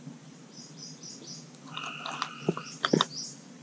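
Small birds chirping and calling in a quiet swamp, short high chirps with one held call about two seconds in. Two sharp knocks about two and a half and three seconds in stand out as the loudest sounds.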